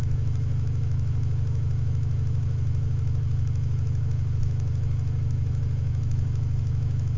Mont-Saint-Guibert, Belgique - The dump
This is the biggest dump of Belgium. A factory is using gas coming from the garbages in aim to produce electricity. Recording of the boiler.